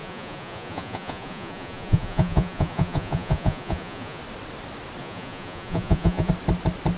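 Paintball marker firing two quick strings of shots, about five or six pops a second, each string lasting a second or two with a pause of about two seconds between them. A few lighter clicks come just before the first string, over a steady hiss.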